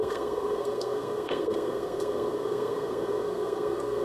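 Front-panel push-buttons of a Rigol DS1104Z-S Plus oscilloscope clicking as they are pressed and released: short sharp clicks in pairs, at the start, about one and a half seconds in, and at the end, over a faint steady hum.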